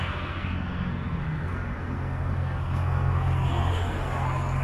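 An SUV driving slowly past at close range: a steady low engine hum with tyre rush that grows louder as it draws alongside near the end.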